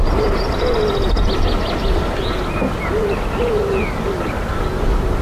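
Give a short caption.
A pigeon cooing in low repeated phrases.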